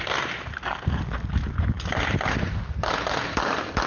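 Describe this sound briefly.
Pistol shots on a practical-shooting stage.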